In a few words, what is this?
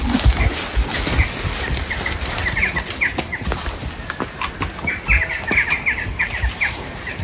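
bird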